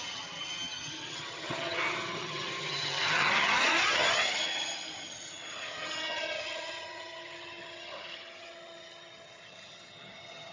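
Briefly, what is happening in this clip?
Radio-controlled helicopter in flight.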